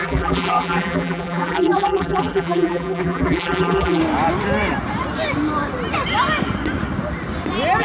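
Several voices of players and onlookers calling out across a football pitch, with a few sharp knocks of the ball being kicked, the strongest about half a second in.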